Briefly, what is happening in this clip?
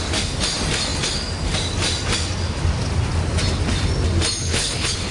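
Union Pacific manifest freight train's enclosed auto-rack cars rolling past close by: a steady low rumble with frequent irregular clacks and clicks from the wheels on the rails.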